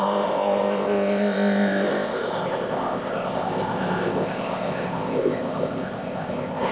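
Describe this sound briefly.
Rally car engine held at high revs.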